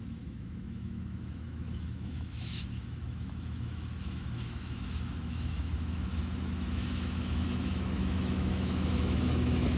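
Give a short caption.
Two TasRail TR class diesel-electric locomotives hauling a freight train, their engines rumbling steadily and growing louder as the train approaches.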